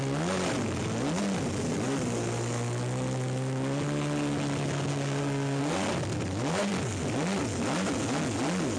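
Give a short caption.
Yamaha SuperJet stand-up jet ski's two-stroke engine running hard across open water, its pitch rising and falling.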